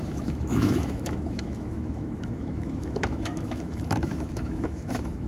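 Steady low rumble on a small fishing boat, with a few light clicks and knocks scattered through, one a little louder about a second in.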